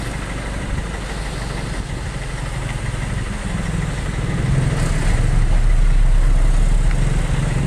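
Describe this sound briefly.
Wind buffeting a phone microphone at the seashore.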